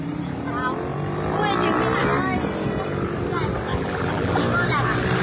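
People talking and laughing over a steady low engine drone.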